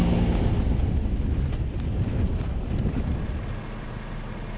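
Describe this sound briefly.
Vehicles driving on gravel and dirt desert roads, a steady low rumble of engine and tyres.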